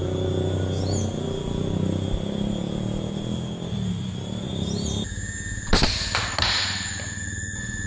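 A Sharp Tiger pump air rifle fires a single shot about five and a half seconds in: a sharp crack with a short ringing tail, then a smaller knock about half a second later. Before and after the shot there is a faint steady high buzz of insects.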